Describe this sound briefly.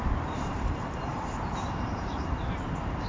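Wind rumbling across the microphone.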